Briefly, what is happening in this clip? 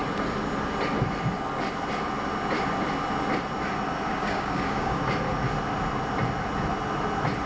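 R32 subway car running on elevated track, heard from inside the front car.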